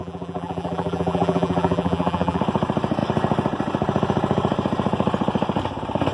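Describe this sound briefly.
Manco go-kart's small engine running.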